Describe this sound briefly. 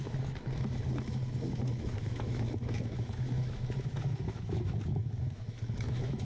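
Mountain bike riding over rocky dirt singletrack: the tyres running on dirt and the bike rattling and knocking over rocks and roots, over a steady low rumble.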